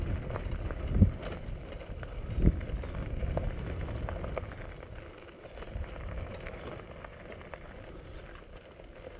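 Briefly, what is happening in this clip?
Bicycle riding over loose dark gravel.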